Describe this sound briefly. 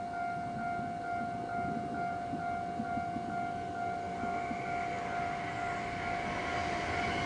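A train passing on the tracks.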